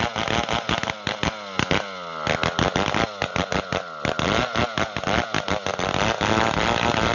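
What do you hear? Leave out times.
Stihl 070 two-stroke chainsaw running at high revs, ripping a log lengthwise into planks, its pitch wavering under load.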